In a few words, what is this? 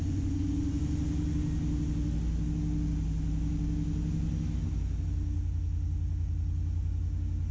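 truck engine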